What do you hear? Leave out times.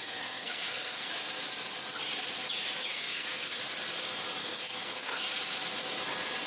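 Wafer biscuit production line machinery running.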